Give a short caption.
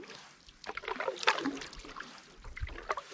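Wooden canoe paddle strokes in calm lake water.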